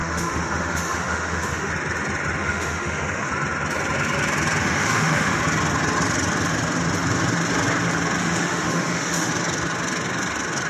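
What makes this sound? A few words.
diesel locomotive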